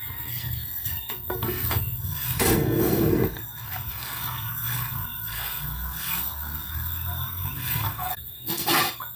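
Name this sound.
water tap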